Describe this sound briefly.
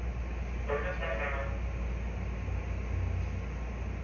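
Hankyu 1300 series electric train standing at a station, its onboard equipment giving a steady low hum.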